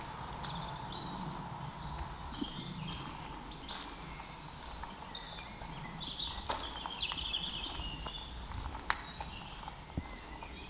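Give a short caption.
Woodland birds singing and calling in short chirps and trills over faint outdoor background noise.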